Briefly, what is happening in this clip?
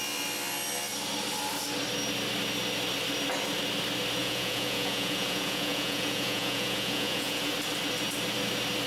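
Table saw with a Freud Diablo 80-tooth non-ferrous blade starting up and running with a steady whine.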